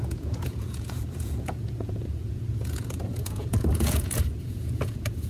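A page of a large hardcover picture book turned over, a papery sweep with a soft thump about three and a half seconds in, among small paper rustles and taps over a low steady room hum.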